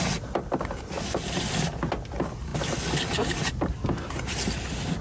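Electrical wiring harness being pulled through a plastic cable channel along a car's door sill, the cable scraping and rustling against the plastic, with irregular clicks and knocks.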